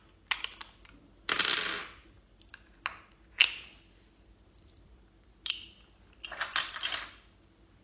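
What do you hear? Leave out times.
Small plastic lollipop-shaped cases being handled and snapped open, giving sharp plastic clicks and short rattling bursts as tiny sprinkles are shaken out of them.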